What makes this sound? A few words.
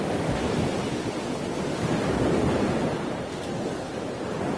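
ocean waves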